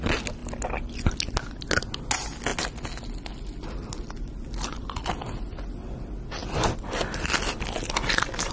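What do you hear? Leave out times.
Close-miked crunching and chewing of tanghulu, fruit on a skewer coated in a hard candy shell, the sugar glass cracking with many irregular crisp crunches.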